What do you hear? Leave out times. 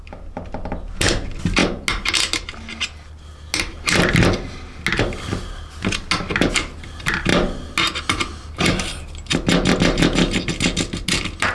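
Metal spanner clinking and clicking against the indicator nuts and the plastic rear fender while the nuts holding the stock indicators are undone, with the parts handled and shifted on the bench: an irregular run of light clicks and rattles.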